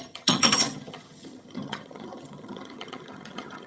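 Metal clinks of a chuck key against a lathe chuck in the first second, then a rattling, ratchet-like turning as the chuck's jaws are run in to clamp a skateboard wheel.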